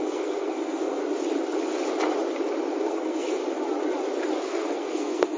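Steady running drone of fishing boats lying alongside each other, with a sharp knock near the end.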